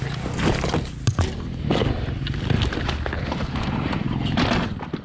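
Dirt bike engine idling with a steady low hum, while a stuck dirt bike is manhandled among rocks: several sharp knocks and clatters, the loudest about a second and a half and two seconds in, before the sound fades out at the end.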